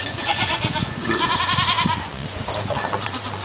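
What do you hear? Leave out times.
Goats bleating.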